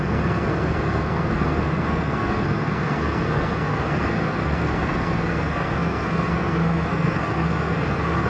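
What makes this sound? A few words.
jet engine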